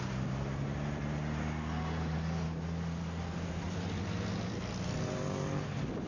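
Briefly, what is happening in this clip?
Vintage cars driving past in traffic over steady road noise, their engines running and rising in pitch as they pull away.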